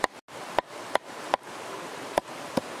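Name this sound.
cleaver chopping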